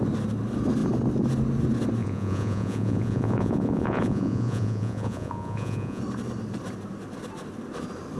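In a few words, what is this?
car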